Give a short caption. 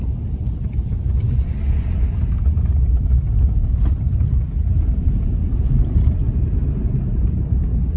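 Car in motion, heard from inside the cabin: a steady low rumble of engine and tyres on the road.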